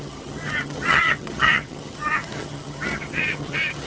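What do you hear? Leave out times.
Crows cawing.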